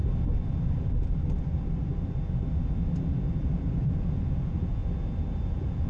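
Cockpit noise of a Boeing 737-800 taxiing: a steady low rumble with a faint, steady high-pitched whine.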